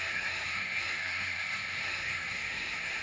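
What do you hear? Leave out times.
Steady rush of water and wind along the side of a moving ship, with a low steady hum underneath throughout.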